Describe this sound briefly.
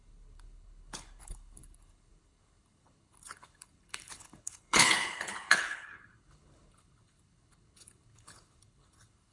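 Glittery slime being squeezed out of a plastic bottle and worked by hand: scattered sticky crackles, clicks and pops.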